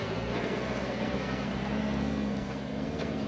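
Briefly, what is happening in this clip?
Four-wheel drive on the move on a dirt bush track: a steady engine drone under constant tyre and road noise.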